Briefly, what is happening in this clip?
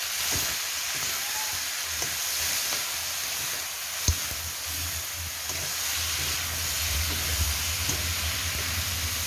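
Shredded cabbage and carrots sizzling as they are stir-fried in a metal wok, with a spatula tossing them and a few sharp clicks of it against the pan.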